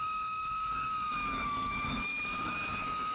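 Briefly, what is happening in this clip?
Emergency vehicle siren wailing.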